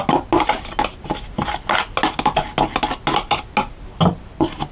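A scraper scraping caked grass out of the inside of a lawn mower's plastic drive-belt cover: a quick, irregular run of short scrapes and clicks.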